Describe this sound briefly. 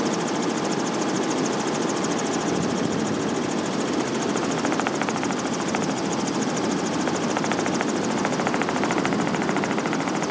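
Helicopter noise heard from aboard the helicopter.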